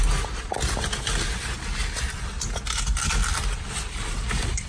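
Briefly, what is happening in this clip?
Deployed steering-wheel airbag being cut out with a utility knife: irregular rasping and rubbing of the blade and the stiff airbag fabric, with occasional dull knocks.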